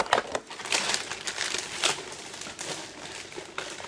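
Hands rummaging through packaging, a run of irregular crinkling and rustling crackles.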